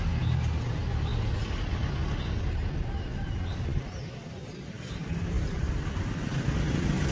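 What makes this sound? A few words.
road traffic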